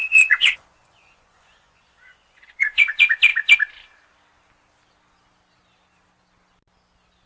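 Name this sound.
bird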